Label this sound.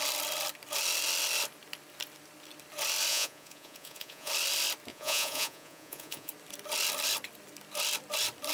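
sewing machine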